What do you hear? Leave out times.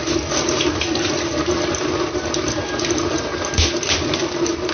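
Tap water running steadily into a basin as mud crab pieces are rinsed and scrubbed under the stream.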